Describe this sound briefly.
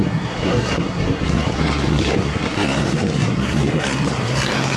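Diesel locomotive engine on an approaching train.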